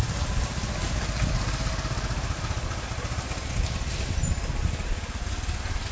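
Wind buffeting the microphone outdoors: an uneven low rumble that rises and falls throughout.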